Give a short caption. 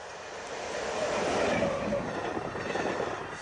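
PKP Intercity class EU07 electric locomotive and its passenger coaches passing at speed.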